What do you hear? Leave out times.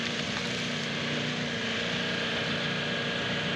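Toyota LandCruiser 70-series engine working hard in low gear up a soft sand track.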